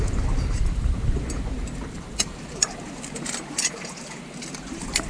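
A few sharp clicks and scrapes of a steel knife blade working gooseneck barnacles loose from a rough concrete block. Under them is a low rumble that fades about halfway through.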